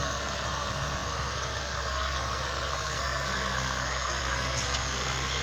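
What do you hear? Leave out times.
Euro Ford 5880 tractor's diesel engine running steadily under load as it pulls a disc harrow set fully open.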